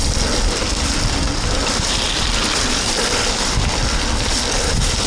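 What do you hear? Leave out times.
Wind buffeting a GoPro Hero Session 5's microphone as a mountain bike rolls along a wet, muddy dirt track, the tyres rumbling over the ground.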